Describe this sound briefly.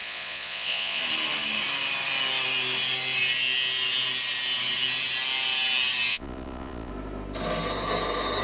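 Corded angle grinder cutting through a steel motorcycle side stand, a steady harsh grinding hiss.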